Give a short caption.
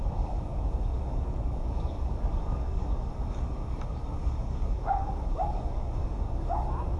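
Steady low rumble of wind on the microphone.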